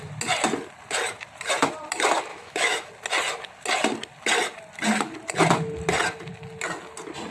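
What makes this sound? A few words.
spoon scraping pan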